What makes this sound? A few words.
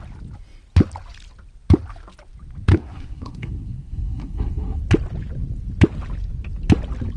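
kvok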